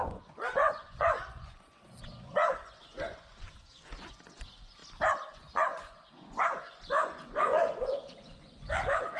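A dog barking repeatedly in short, irregular barks, a little over one a second, with a brief pause near the start.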